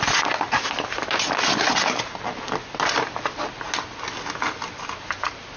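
Foil retort pouch being handled and torn open: crinkling of the laminated foil with tearing, as irregular crackles that thin out near the end.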